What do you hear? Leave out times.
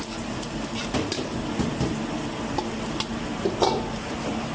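Eggs sizzling in hot oil in a wok while a metal ladle stirs and scrapes, with frequent clicks of the ladle on the wok.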